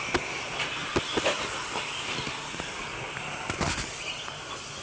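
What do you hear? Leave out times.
Radio-controlled 2WD stadium trucks racing on a dirt track, their motors whining steadily.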